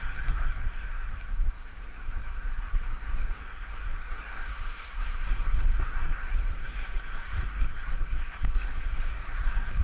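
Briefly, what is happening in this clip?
Wind buffeting a helmet-mounted GoPro's microphone during a fast ski descent, with the steady hiss and scrape of skis running over packed snow.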